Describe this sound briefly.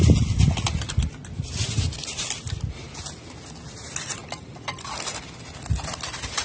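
Dry leaves and wood chips rustling and crackling in irregular bursts of small clicks as a cat paws and noses through them.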